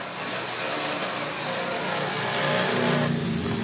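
An engine running steadily under a wide hiss, growing a little louder over the last second or so.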